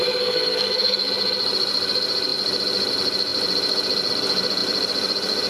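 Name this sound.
drill press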